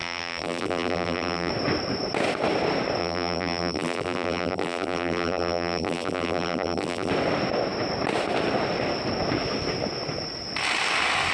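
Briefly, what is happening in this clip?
Aerial fireworks display going off.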